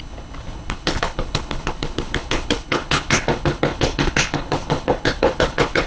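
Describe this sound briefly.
Small shaker of powdered sugar being shaken over a cake.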